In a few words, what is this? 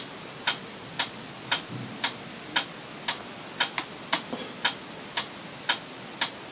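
lightbar controller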